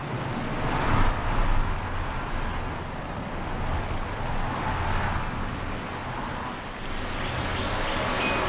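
Wind gusting through bare treetops, a rushing noise that swells and eases twice, with a quick run of faint high chirps near the end.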